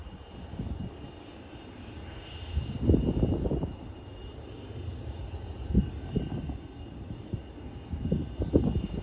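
Jet airliner climbing away after takeoff, its engines a steady distant rumble, with irregular low gusts of wind buffeting the microphone.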